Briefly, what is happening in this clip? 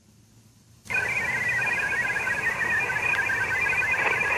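HF amateur radio transceiver switching from transmit back to receive.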